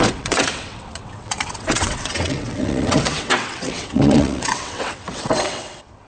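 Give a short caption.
An old wooden panel door with a brass knob being turned and pushed open.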